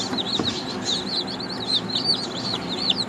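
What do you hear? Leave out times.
Hatching chick peeping.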